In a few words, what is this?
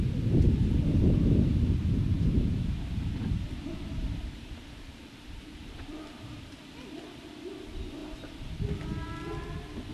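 wind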